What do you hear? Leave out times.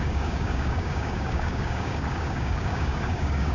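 Steady low outdoor rumble.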